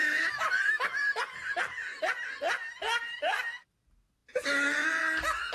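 A person laughing hard, a fast run of high-pitched "ha" pulses about three a second. It cuts off abruptly a little under three and a half seconds in, leaving about half a second of silence, then the laughing starts again.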